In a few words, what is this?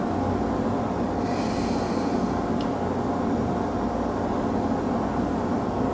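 sniffing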